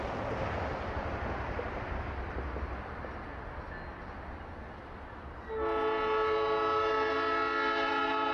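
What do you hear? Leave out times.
Rumble and rail noise of a train.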